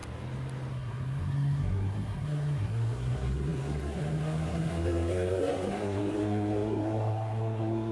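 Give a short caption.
Car engine pulling away under acceleration.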